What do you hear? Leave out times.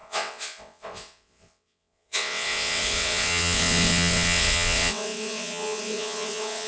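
A few light handling clicks.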